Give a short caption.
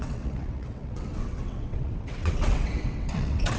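Badminton rackets striking shuttlecocks: a run of sharp hits at irregular intervals, a dozen or so, some in quick succession, each echoing briefly in the hall.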